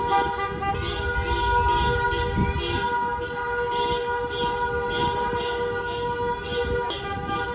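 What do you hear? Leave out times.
Car horns held and honking in a celebratory motorcade, over a rumble of vehicles.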